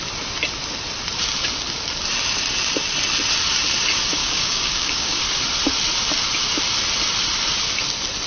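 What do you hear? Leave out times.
Vegetables (bean sprouts, cabbage and a shiitake mushroom) sizzling on a hot iron griddle plate over a portable gas stove.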